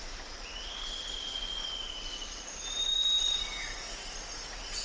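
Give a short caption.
Tropical rainforest birds calling over a steady high hiss of insects.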